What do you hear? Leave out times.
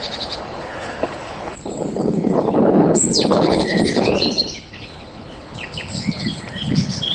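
Wild songbirds singing and calling: a run of short high chirps and whistles.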